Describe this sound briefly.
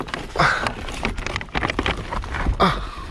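A person crawling through a tight rock crawlway: clothing rustling and scraping against rock.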